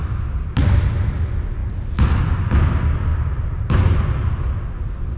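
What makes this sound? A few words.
basketball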